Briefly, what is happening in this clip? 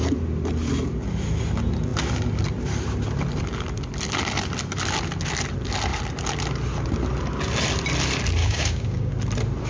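Clear plastic bag crinkling and foam packaging rustling as a motorcycle cylinder block is unwrapped and lifted out, in irregular bursts.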